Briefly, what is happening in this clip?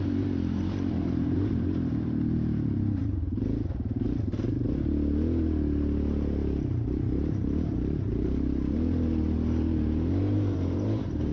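Off-road race machine's engine being ridden hard, its revs climbing and dropping over and over through throttle and gear changes.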